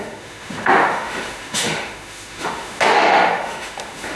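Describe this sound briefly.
A mallet knocking bamboo click-lock floorboards into place: about seven sharp knocks at uneven intervals, each ringing out briefly in the room.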